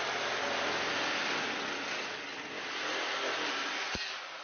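Handheld electric power shear cutting through 18-gauge sheet steel: a steady motor buzz with the rasp of the cutting head. A sharp click comes about four seconds in, and it is quieter after that.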